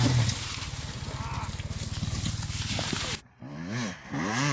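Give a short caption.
Enduro dirt bike engines revving in bursts, the pitch rising and falling as the throttle is worked.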